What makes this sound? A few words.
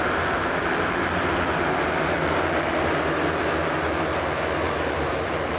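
dirt bikes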